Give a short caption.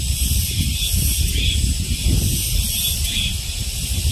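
Summer forest ambience: a steady, high-pitched insect chorus that swells and pulses, over a low rumble of wind on the microphone.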